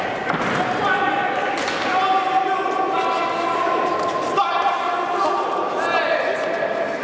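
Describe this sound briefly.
Men's voices shouting from ringside during a boxing bout, continuous throughout.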